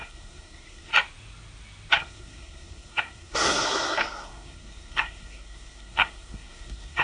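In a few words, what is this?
clock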